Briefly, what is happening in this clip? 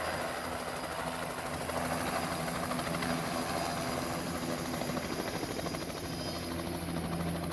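A light helicopter with a two-blade main rotor hovers low over the landing pad and settles in, its rotor and engine making a steady, loud drone.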